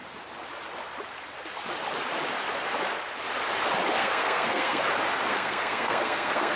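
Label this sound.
ocean waves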